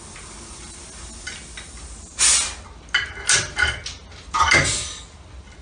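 Bal-Trol pneumatic balancer and its hook working: two short hisses of air, each about half a second, with sharp metallic clicks in between as the hook latches onto the weight bar.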